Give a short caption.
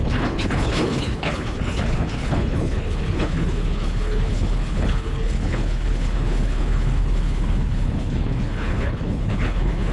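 Heavy machinery from a sugarcane loading operation: engines running steadily, with occasional sharp clanks and knocks.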